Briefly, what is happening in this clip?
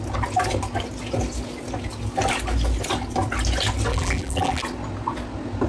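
Water from a kitchen tap running over potatoes being washed by hand.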